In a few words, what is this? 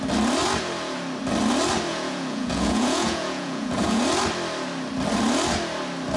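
racing car engine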